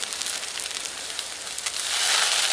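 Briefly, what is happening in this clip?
Meat sizzling on a charcoal grill grate.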